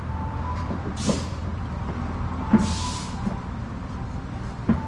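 Two short hisses of air, with metal clinks and knocks from suspension parts being handled, over a steady low workshop hum.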